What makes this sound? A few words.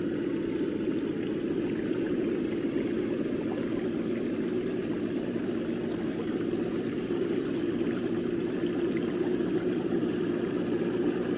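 stream water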